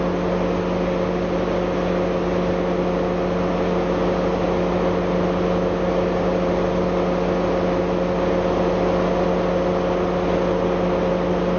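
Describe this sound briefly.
Freight train of steel-coil wagons rolling slowly past.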